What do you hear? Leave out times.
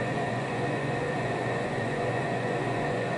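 Steady mechanical hum and hiss with a few faint, unwavering tones and no sudden sounds.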